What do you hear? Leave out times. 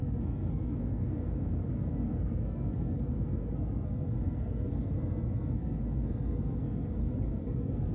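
Airbus A319 cabin noise at a window seat over the wing during the descent on approach to landing: the engines and rushing air make a steady low rumble with a faint hum.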